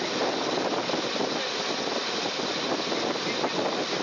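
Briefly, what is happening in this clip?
A passenger ferry's engine running steadily while the boat is under way, a loud unchanging drone.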